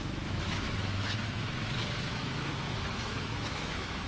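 Street traffic: a motor vehicle's engine running close by, a steady low rumble.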